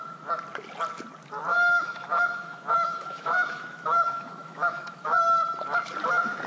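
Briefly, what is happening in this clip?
Geese honking.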